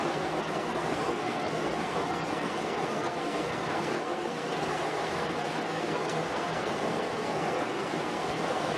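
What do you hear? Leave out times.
Liebherr R 950 Demolition long-front excavator working: its diesel engine runs steadily under hydraulic load, mixed with a continuous grinding of concrete being broken by its demolition tool.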